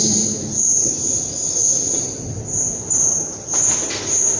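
A marker writes on a whiteboard with a faint scratch about four seconds in. Under it runs a steady, high-pitched, pulsing chirring.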